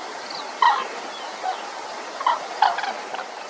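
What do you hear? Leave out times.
A flock of common cranes calling in flight: short, loud trumpeting calls from several birds, repeated at irregular intervals.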